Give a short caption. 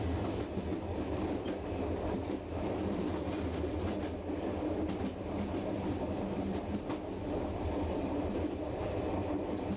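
Passenger train carriage rolling at steady speed, a constant rumble of wheels on rails with faint clicks over the rail joints.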